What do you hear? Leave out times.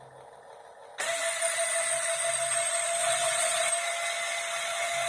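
Small geared electric motor drive of a home-built RC excavator arm whining steadily as it moves the boom and arm. It runs in four stretches with short pauses between them, and the whine sinks in pitch each time it stops. In the last stretch it dips briefly several times.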